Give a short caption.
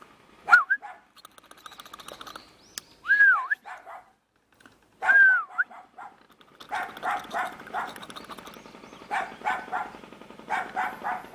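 Small chihuahua-type dog barking: a few separate high barks that rise and fall in pitch.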